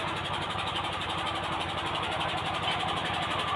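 An engine running steadily at idle, with a fast even pulse.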